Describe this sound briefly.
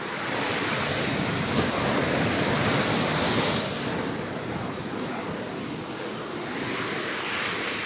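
Sea waves surging in among rocks and washing over a gravel shore.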